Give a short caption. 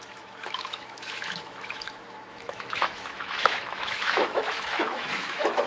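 Hands digging and rummaging through a plastic tub full of Orbeez water beads: a wet, crackling rustle of many small gel beads shifting against each other and the tub.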